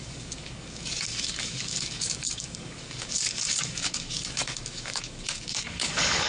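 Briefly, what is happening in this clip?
A cigarette and matches being handled.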